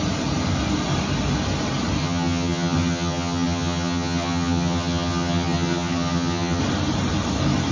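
Pink noise test signal from a Midas M32R mixer's oscillator played through a stage monitor loudspeaker: a steady, even hiss that does not change. It is the measurement signal used to read and equalise the monitor's frequency response.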